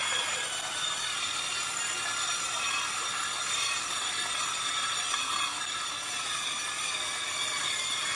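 Cordless drill spinning a wire cup brush against a rusty steel bearing housing, the wire bristles scrubbing off the rust in a steady, unbroken grinding hiss over the drill's motor whine.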